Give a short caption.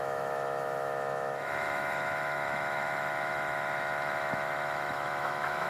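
A truck's diesel engine running at idle, heard in a few clips that cut abruptly from one to the next.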